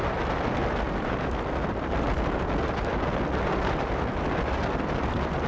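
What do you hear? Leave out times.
Wind buffeting the microphone over a steady low rumble from a dog-team rig rolling along the trail at running speed.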